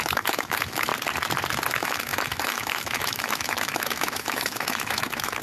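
A small crowd applauding: many hand claps starting together and thinning out near the end.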